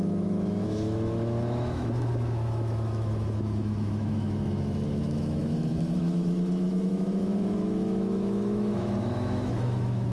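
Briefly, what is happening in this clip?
Motorcycle engine heard on board while riding. Its note climbs under acceleration and drops back at each gear change or roll-off, over and over.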